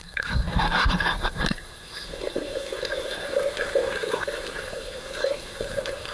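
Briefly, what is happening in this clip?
Muffled water sloshing and bubbling, heard underwater.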